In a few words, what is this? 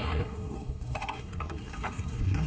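cow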